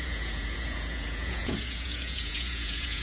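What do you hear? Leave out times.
Kitchen faucet running a stream of water onto a rusty cast iron grill pan in a stainless steel sink.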